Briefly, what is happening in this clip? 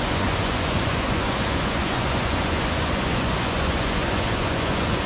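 Loud, steady rush of water from a mountain valley stream running high in heavy rain.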